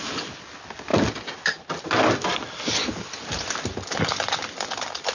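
Cardboard trading-card box and a cellophane-wrapped card pack being handled: a few light knocks and taps, the loudest about two seconds in, with faint rustling between.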